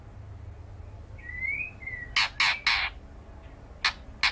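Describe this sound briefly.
Female white-rumped shama calling.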